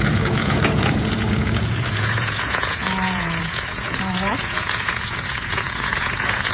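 Bánh xèo (Vietnamese crispy pancake) frying in hot oil in a skillet: a steady sizzle that grows thicker and louder about one and a half seconds in.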